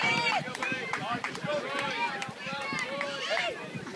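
Spectators at a youth baseball game cheering and shouting right after a bases-loaded hit, with several high voices overlapping.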